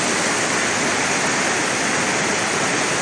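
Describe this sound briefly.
Muddy floodwater rushing down a swollen hill stream and pouring over rocks: a steady, loud rush of water.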